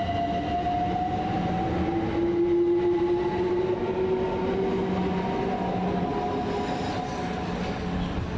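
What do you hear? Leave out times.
London Overground Class 378 electric train pulling away from the platform, its traction motors whining and rising slowly in pitch as it accelerates, over a steady higher tone.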